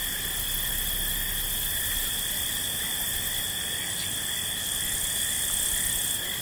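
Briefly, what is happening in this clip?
Crickets trilling in a steady, unbroken evening chorus over a high hiss.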